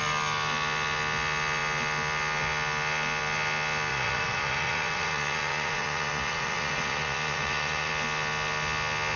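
Small airbrush compressor running with a steady hum, and a steady hiss of air blowing through the airbrush.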